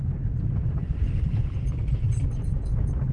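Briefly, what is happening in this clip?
Car driving on a gravel road, heard from inside the cabin: a steady low rumble of tyres and engine, with small scattered clicks of gravel under the tyres.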